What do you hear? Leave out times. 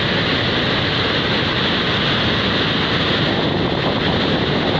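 Floodwater pouring through a dam's spillway gates: a steady, dense rush of churning water.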